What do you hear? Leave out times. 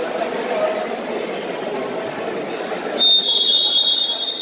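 Basketball game in an indoor hall: crowd chatter and a ball bouncing on the court.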